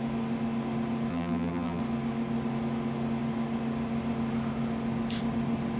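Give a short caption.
A steady machine hum made of several even tones over a low hiss.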